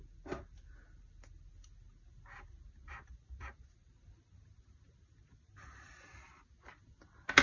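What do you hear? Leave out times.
Mildliner highlighter pens being picked up and set down on a desk, their plastic barrels clicking and knocking in two loud clusters, with a short scratch of a felt tip drawing a line on paper between them.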